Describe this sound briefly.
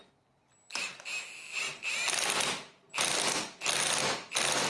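Milwaukee M18 1/2-inch cordless impact wrench hammering the axle hub nut tight onto a zero-turn mower's hydrostatic transaxle shaft.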